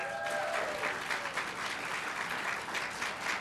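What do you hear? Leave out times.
Audience applauding steadily.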